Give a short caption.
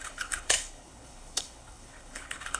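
Typing on a computer keyboard: irregular clusters of faint key clicks.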